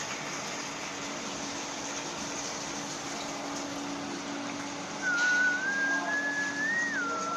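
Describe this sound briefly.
Liquid streaming from the outlet taps of a plate filter press into a collecting trough, with the steady hum of its feed pump motor.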